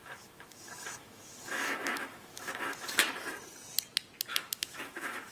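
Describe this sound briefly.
Handling noise from fiddling with a small Bluetooth earbud headset: scratchy scrapes and rustles.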